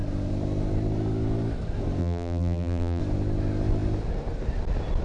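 Suzuki Gixxer SF 155's single-cylinder engine accelerating, its pitch climbing, dropping with an upshift about one and a half seconds in, then climbing again before easing off near the end. Heavy wind rumble on the microphone underneath.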